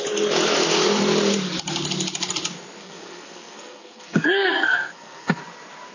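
Rustling with a run of rapid clicks, thickest between one and a half and two and a half seconds in. About four and a half seconds in comes a short tone that rises and then falls, followed by a single click.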